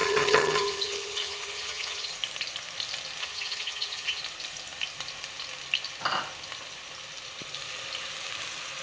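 Sliced onions sizzling as they fry in a pot of hot oil, loudest in the first second or two after they go in and then settling to a steady sizzle. A spatula stirs and clicks against the metal pot, with one knock about six seconds in.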